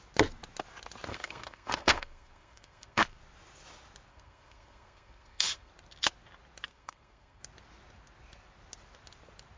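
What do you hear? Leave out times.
Camp-kitchen handling.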